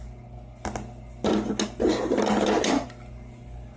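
Quick plastic clicks and clatter of a DohVinci styler tool being picked up and worked on a table, in a run of sharp knocks from about one and a half to three seconds in.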